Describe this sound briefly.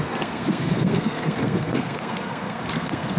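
Wind buffeting the microphone in irregular gusts over a steady outdoor hiss, with a few brief rustles.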